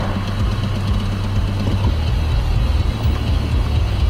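Low, steady hum of a car heard from inside the cabin, the car stopped and idling.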